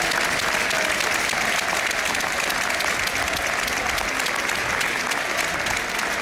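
Large football stadium crowd applauding, thousands of hands clapping in a loud, steady wash of sound.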